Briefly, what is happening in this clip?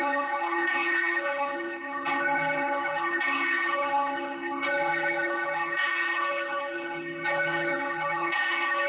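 Large bronze swinging church bell tuned to C♯4 (cis1), cast by the Fischer brothers of Trnava in 1930, tolling for a funeral.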